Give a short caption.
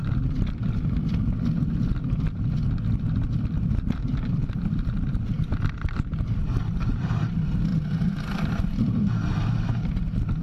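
Mountain bike riding down a dirt trail, heard from a camera mounted on the bike: a steady low rumble of tyre and trail vibration and wind on the microphone, with frequent small knocks and rattles from the bumps.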